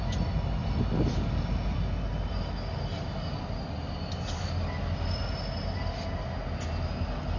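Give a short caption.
Two EMD SD60 diesel-electric locomotives, each with a 16-cylinder EMD 710 engine, moving slowly in reverse. Their engines make a steady low rumble, with a thin, wavering squeal from the wheels against the rail and a few sharp clicks along the way.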